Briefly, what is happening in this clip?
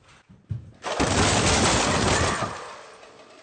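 A tall stack of red plastic cups knocked down.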